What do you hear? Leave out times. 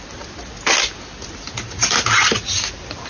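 A few short rustles and scrapes of paper photo cards and their packaging being handled and sorted.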